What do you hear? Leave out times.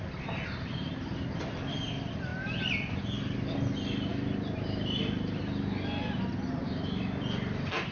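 Small birds chirping and twittering throughout over a steady low background rumble.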